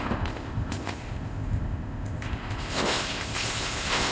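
A jet torch lighter clicks a few times, then hisses as its flame lights a firecracker's fuse, which starts to spark from about three seconds in.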